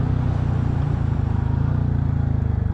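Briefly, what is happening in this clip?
Royal Enfield Classic 350's single-cylinder engine riding at road speed under a rush of wind.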